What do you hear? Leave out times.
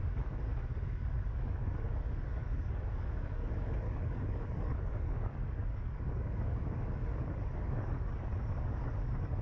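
Steady, loud wind rumble on a bicycle-mounted camera's microphone while the road bike rides at speed, with a noisy rushing haze of air and road noise above it.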